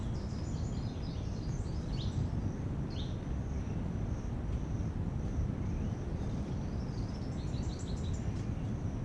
Mahale NP, Tanzania - ambiant birds and waves
Recorded on Mini-disc (back in the day!)
December 2006